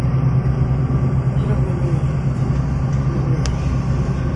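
Vehicle engine running with a steady low hum and rumble, heard from inside the vehicle.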